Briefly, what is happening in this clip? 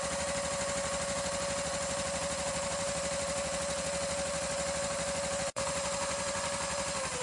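Vacuum cleaner motor spinning up with a rising whine, running steadily.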